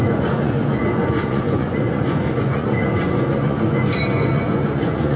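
A kiddie ride train carrying children, running steadily with an even rumble, and a brief sharp click about three and a half seconds in.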